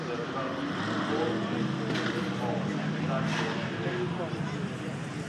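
A C3 Chevrolet Corvette's V8 engine running as the car drives up the hill-climb course and passes close by, with people talking nearby.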